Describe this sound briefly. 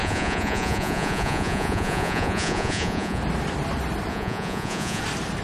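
Trams running on street track amid road traffic: a steady rumble of wheels and motors, with a few sharp clicks from the wheels on the rails.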